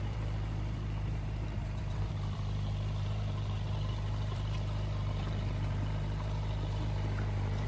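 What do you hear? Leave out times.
Komatsu D20A bulldozer's diesel engine running steadily.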